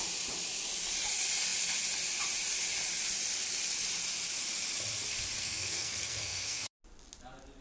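Small amudi fish, coated in salt and turmeric, sizzling loudly in hot oil in a flat frying pan as they are laid in. Near the end the sound cuts off abruptly and comes back quieter, with a few sharp clicks.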